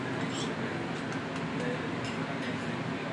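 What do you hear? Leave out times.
A stuffed paratha frying on a flat iron griddle: a steady sizzle over a low hum, with a few sharp clicks of a metal spatula against the griddle.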